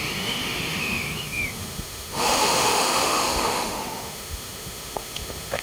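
A woman's slow, faint breathing at rest: a softer breath with a slight nasal whistle, then a louder, longer airy breath. A few small clicks come near the end.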